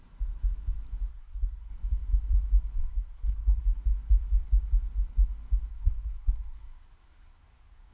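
A deep, low rumble that throbs unevenly, then fades away about seven seconds in.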